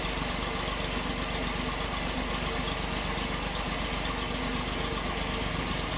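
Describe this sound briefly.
Screw oil expeller running steadily as it presses oilseed and pushes out seed cake: a continuous mechanical drone with a steady pitch.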